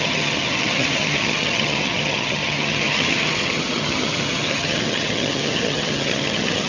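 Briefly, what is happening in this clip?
Whitewater rapids of a fast mountain river rushing over and around boulders: a loud, steady rush of water.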